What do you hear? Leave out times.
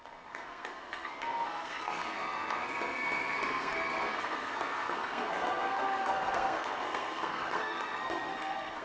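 Audience applauding and cheering, with whoops and shouts over the clapping.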